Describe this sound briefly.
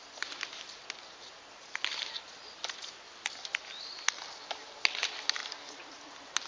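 Baseballs smacking into leather gloves as many pairs of pitchers play catch.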